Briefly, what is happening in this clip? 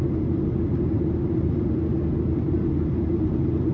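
Steady, loud cabin drone of a Boeing 737-800 with CFM56-7B engines, heard from a window seat: engine and airflow noise during the climb after takeoff, an unbroken low hum with a strong mid-low band.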